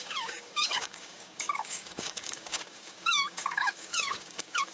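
A run of short, high-pitched whines and yelps, one after another, each bending up and down in pitch, with a few sharp clicks between them.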